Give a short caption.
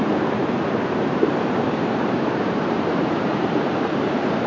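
Mountain stream rushing steadily over rocks in a riffle, an even, unbroken water noise.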